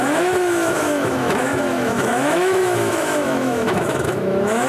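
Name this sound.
car engine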